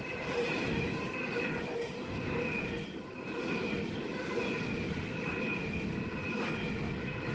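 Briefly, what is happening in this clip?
A freight train's wagons rolling past at close range, their wheels squealing with several steady high-pitched tones over the rumble and clickety-clack of the wheels on the rails. The squeal is what marks it as a freight train.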